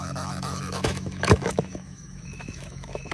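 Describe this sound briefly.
Night chorus of calling animals.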